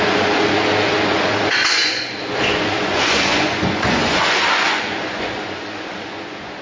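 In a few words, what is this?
meat hooks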